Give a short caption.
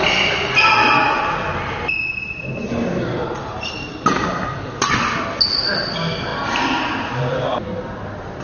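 Badminton rally: sharp racket strikes on the shuttlecock at irregular intervals, with short high squeaks and voices, echoing in a large indoor hall.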